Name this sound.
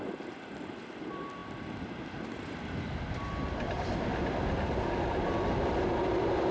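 crossing signal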